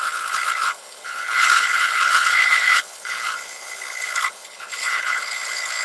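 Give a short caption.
Omega Stubby wood lathe running while a turning tool cuts the spinning resin-and-willow bowl: a continuous rapid scraping of the tool on resin over the machine's steady tones.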